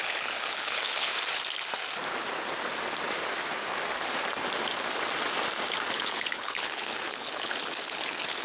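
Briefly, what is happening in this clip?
Marinated chicken pieces sizzling as they deep-fry in hot oil in an aluminium kadai, a steady crackling hiss.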